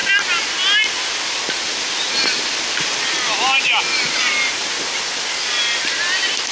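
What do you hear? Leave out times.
Distant children's voices shouting and calling across an open playing field in short, high-pitched bursts.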